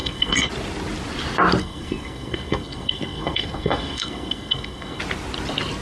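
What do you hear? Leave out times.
Metal knife and fork clinking and scraping on a ceramic plate while cutting food, with close-up chewing between.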